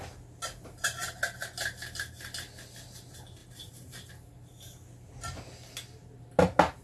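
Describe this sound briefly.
Electric blender blending a thin guacamole sauce: a few knocks and clicks of handling.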